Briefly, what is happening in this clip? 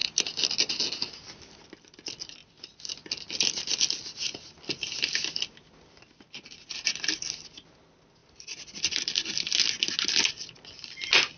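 Plastic postal mailer being slit with a small knife and torn open, the plastic tearing and crinkling in repeated short bursts with pauses between. There are a few sharp clicks and knocks as the cardboard box inside is handled and opened.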